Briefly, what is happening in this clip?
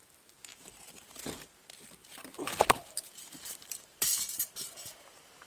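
Wire camp grill grate clinking and scraping against fire-ring rocks as it is lifted off the campfire and set aside: scattered metallic clinks.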